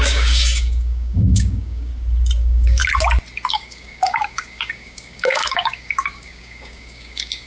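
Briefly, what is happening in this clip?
Metal spoon scooping thick yogurt from a plastic tub and stirring it into a stainless steel pot of warm milk: soft wet squishes and scrapes with scattered small clinks of the spoon against the pot.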